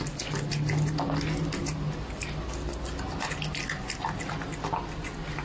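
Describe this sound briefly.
Cat eating soft wet pâté food.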